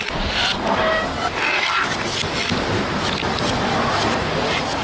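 A spoon scraping and clicking against a clay mortar as dressed salad is scooped out onto a plate, with several short sharp clinks in the middle, over a steady background din.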